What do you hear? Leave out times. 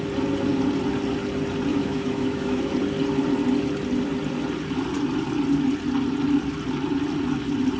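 Front-loading washing machine in its wash cycle: wet laundry sloshing and tumbling in the turning drum over a steady motor hum.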